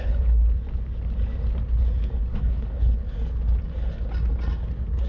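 Wind rumbling steadily on the microphone of a moving bicycle, with faint scattered ticks and rattles.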